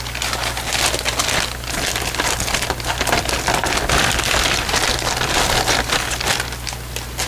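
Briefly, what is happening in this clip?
Thin plastic shopping bag crinkling and rustling as it is handled.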